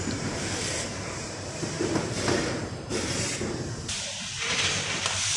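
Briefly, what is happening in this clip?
Assembly-line factory noise.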